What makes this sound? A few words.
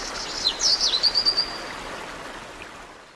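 bird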